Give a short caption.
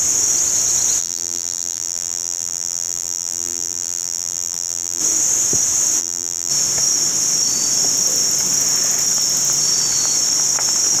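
Steady high-pitched chorus of insects.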